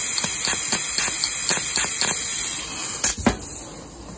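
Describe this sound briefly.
Aerosol carburettor cleaner hissing through a fuel injector held on the can.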